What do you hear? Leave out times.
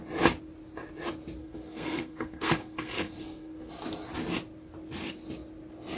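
Thin wooden slats and a large wooden ring slid and shifted by hand across a tabletop: faint, irregular scrapes and light knocks of wood on wood, over a steady low hum.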